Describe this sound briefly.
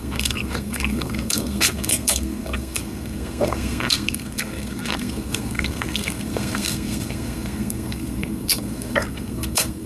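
Close-miked chewing and mouth clicks of someone eating chicken noodles, over a steady low hum.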